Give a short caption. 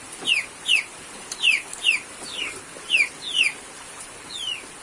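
Chicks peeping.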